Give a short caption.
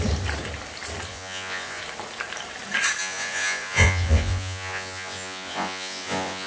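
Lumps of batter frying in hot oil in a frying pan, a steady sizzle, with light clicks of a wire spider strainer against the pan as the pieces are turned.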